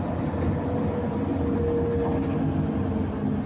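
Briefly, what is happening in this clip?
Volgabus-5270.GH city bus heard from inside the passenger cabin while driving: a steady drivetrain hum and whine over road noise.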